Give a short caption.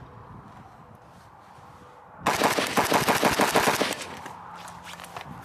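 Zastava M90 rifle firing .223 from a steel WASR-3 magazine.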